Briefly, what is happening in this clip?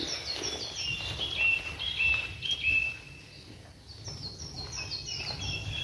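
Woodland songbird singing two phrases of quick notes that step down in pitch, over a low rustle.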